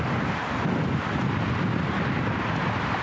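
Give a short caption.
Steady road traffic from a busy multi-lane highway below, mixed with wind buffeting the microphone.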